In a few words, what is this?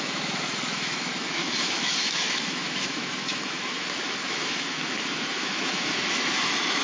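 ambient noise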